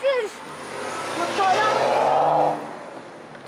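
A car passing close by outside, its sound swelling and then fading over about two seconds, heard from inside a parked car, with a short voice just before it.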